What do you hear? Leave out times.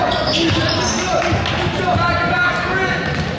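A basketball being dribbled on a hardwood gym floor, with players' and spectators' voices echoing around the hall.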